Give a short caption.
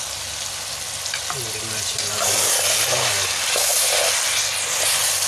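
Chopped okra in a pan of onion-tomato masala, sizzling steadily over the heat.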